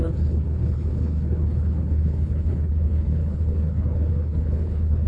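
Steady low rumble of a moving vehicle heard from inside its cabin, an even running noise with no change in pace.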